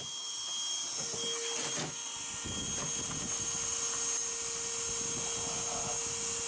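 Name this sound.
power tools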